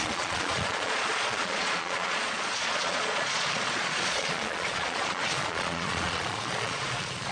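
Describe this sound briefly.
African bush elephants drinking in a shallow waterhole: water splashing and sloshing around their trunks and legs, with irregular louder splashes.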